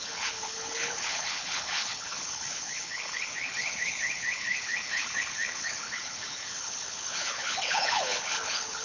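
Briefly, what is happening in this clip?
Birds calling.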